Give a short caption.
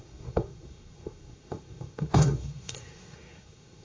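Scattered small clicks and taps of hand work inside a Samsung Galaxy A52s as its flex-cable connectors are pressed onto the sub-board.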